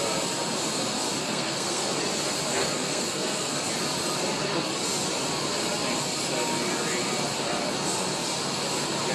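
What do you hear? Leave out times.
A steady, even mechanical drone fills the room, with indistinct voices murmuring under it.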